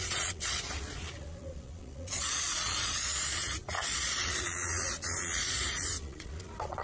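Aerosol spray-paint can spraying, holding paint transferred into it from a can with a broken nozzle. There is a short hiss just after the start, then a long steady hiss of about four seconds through the middle with a brief break partway.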